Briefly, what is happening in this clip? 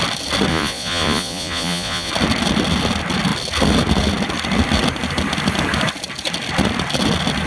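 Wind and road noise on the microphone of a camera mounted on a racing bicycle riding inside a pack of road cyclists: a steady rushing rumble that gusts unevenly and dips briefly several times.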